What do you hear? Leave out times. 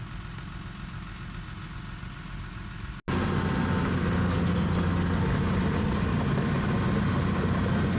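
Caterpillar D4 crawler dozer's diesel engine running steadily under load as the blade pushes dirt and rock.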